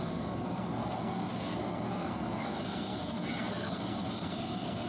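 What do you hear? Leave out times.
Steady rumble and hum of a Keihan electric commuter train at a station platform, even throughout, with no passing surge or braking squeal.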